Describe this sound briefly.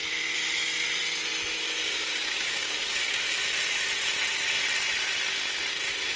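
Angle grinder running steadily, its disc cutting through the bottom of a ribbed glass grave-candle jar: a steady motor whine under a loud, hissing grind.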